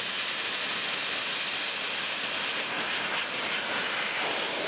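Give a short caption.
Steam locomotive hauling coaches, with a loud steady hiss of steam escaping low around its cylinders.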